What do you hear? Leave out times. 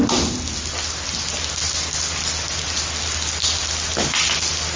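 Heavy rain falling, an even hissing patter.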